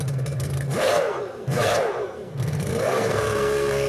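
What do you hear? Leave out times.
Small two-stroke petrol engine of an RC powerboat running at a low, rough, steady speed.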